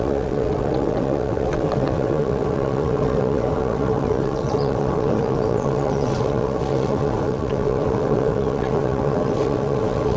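A steady machine hum holding one strong tone with fainter tones around it, and a few faint clicks.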